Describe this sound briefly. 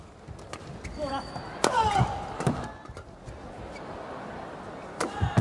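Badminton rally.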